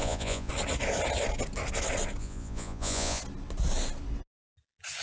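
Sketching on paper: a drawing tool scratching in quick strokes for about four and a half seconds, then a single short stroke about four and a half seconds in.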